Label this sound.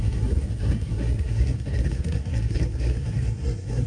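car engine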